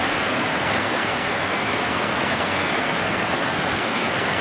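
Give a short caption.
Heavy rain pouring down in a steady, loud rush, falling onto a stony dirt street running with water.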